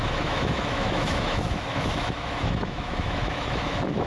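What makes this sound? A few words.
concrete truck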